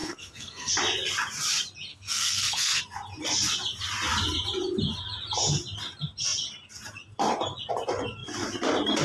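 Birds chirping on and off in short high calls, mixed with rustling and light knocks of a plastic jar and a plastic sheet being handled.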